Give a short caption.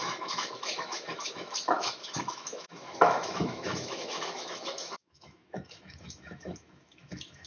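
Hand-grinding soup ingredients with salt in a bowl: rapid, rough scraping and rubbing strokes.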